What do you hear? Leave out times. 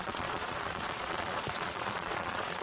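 Heavy rain falling steadily in a forest.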